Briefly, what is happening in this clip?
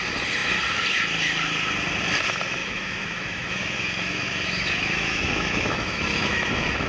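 Racing kart engines running hard on an indoor track, heard from the driver's own kart. The engine note rises and falls with the throttle through the corners, and other karts' engines mix in around it.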